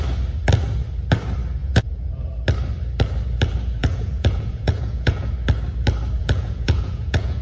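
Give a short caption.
Two basketballs dribbled hard on a hardwood gym floor.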